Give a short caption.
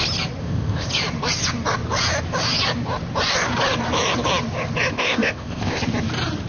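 Young macaques shrieking in a rapid series of short, high-pitched cries, the distress squeals of small babies being chased off by a bigger young monkey.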